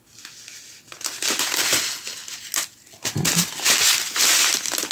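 Small zip-lock plastic bags of diamond-painting rhinestones crinkling as they are handled, starting about a second in.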